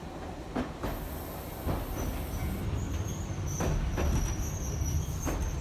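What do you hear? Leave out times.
Hankai Tramway streetcar running on its rails, heard from inside the car: a steady low rumble with irregular clicks of the wheels over rail joints.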